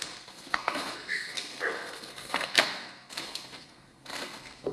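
Small plastic fruit pieces clicking and rattling in a plastic tray as a toy pig nose roots among them, with scattered sharp knocks and rustling.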